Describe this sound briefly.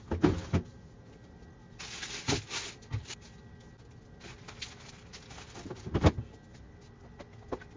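Plastic refrigerator crisper drawers and shelves being handled.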